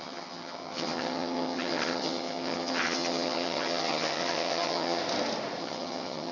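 Volvo double-decker bus under way, heard from the upper deck: steady engine and road noise with a faint hum that shifts in pitch. The noise grows louder about half a second in, with clicks and rattles of the body and fittings over the next few seconds.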